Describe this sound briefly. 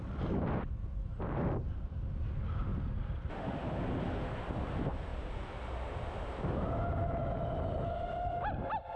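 Wind buffeting the microphone of a camera carried on a moving bicycle, a steady rushing noise.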